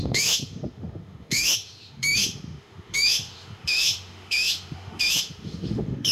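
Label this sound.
lovebird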